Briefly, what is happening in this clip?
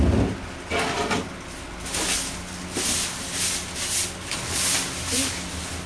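Crinkling and rustling of a plastic-wrapped coil of linked firecrackers being unrolled and handled by hand.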